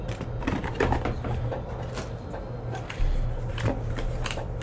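Cardboard box insert and paper packing being pulled out and handled, with scattered light rustles and taps.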